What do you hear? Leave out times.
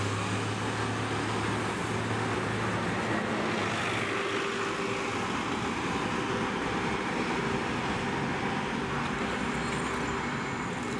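City transit buses running and pulling away amid steady street traffic.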